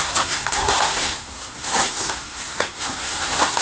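Bubble wrap rustling and crinkling as a wrapped motorcycle exhaust silencer is handled, with a couple of light knocks.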